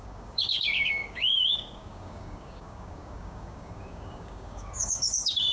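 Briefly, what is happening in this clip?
Small birds singing.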